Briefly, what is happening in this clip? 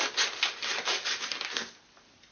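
A small mail package crinkling and rustling as it is cut and pulled open with scissors.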